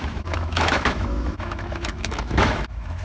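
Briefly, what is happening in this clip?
Reusable woven shopping bags being lifted and set down on a car's carpeted cargo floor: rustling, with a few knocks as they land, over a steady low rumble.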